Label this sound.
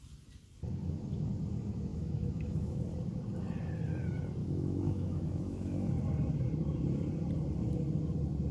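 monkey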